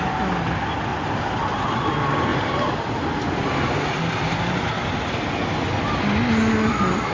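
Steady dense noise throughout, with faint voices underneath and one voice a little louder near the end.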